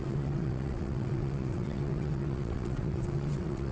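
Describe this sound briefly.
Cabin noise of an Airbus A340-300 on the ground with its CFM56 engines at idle: a steady low hum with a constant tone, heard inside the passenger cabin.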